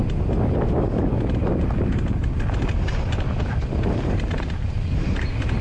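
Mountain bike rolling fast downhill over rough, rocky trail: steady tyre rumble with an irregular clatter of knocks and rattles from the bike, under heavy wind noise on the microphone.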